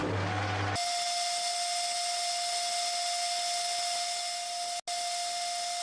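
Metal lathe starting up, then, about half a second in, the cutting tool taking a turning cut on the journal of a forged crankshaft: a loud steady hiss with a steady whine, broken for an instant a little past the middle.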